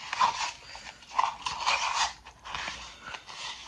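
Sugar-based lip scrub being stirred in a small plastic tub: gritty scraping and crunching in repeated strokes, with one louder scrape about one and a half seconds in.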